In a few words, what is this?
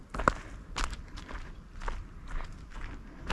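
footsteps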